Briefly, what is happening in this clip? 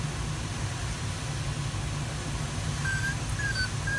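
Steady rush of airflow in a Sparrowhawk ultralight glider's cockpit.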